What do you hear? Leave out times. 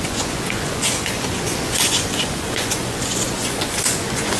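Thin Kami origami paper crinkling and rustling as hands press and shape a folded paper model.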